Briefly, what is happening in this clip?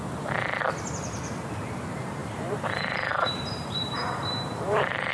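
A cat lapping water from a thin stream running from a tap into a sink: bouts of quick, wet laps and splashes over a low trickle.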